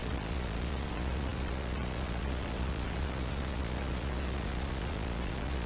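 Steady analog-style static hiss over a low electrical hum, with a couple of faint ticks.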